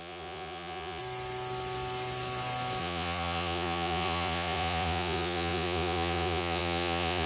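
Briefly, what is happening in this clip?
Brush cutter engine test bench running steadily.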